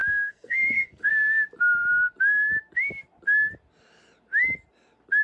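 A man whistling a tune: about ten short clear notes, roughly two a second, some sliding up into the note, with a brief pause partway through.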